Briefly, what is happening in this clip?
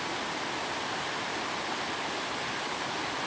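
Kurokuma Falls, an 85-metre waterfall, rushing steadily.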